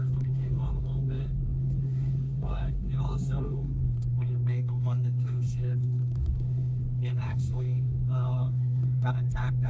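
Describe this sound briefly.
Cammed Hemi V8 of a Ram truck idling, heard inside the cab as a steady low drone.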